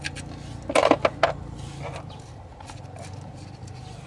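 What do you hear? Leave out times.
Metal clinking and knocking from hand tools at a car's rear axle differential housing.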